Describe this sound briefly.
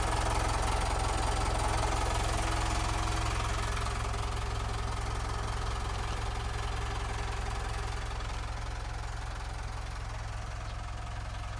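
Mitsubishi Montero Sport's 2.5-litre turbodiesel idling steadily.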